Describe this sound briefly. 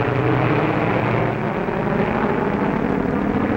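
Piston engines of a four-engine propeller plane, a steady drone as it passes low over the sea.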